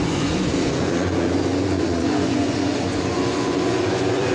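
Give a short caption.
Honda RC30 racing motorcycle's V4 engine at full throttle on a circuit. Its note climbs through the gears, dropping briefly at each upshift.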